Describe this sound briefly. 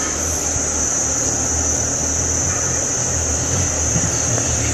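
Steady, high-pitched insect trill that runs on without a break.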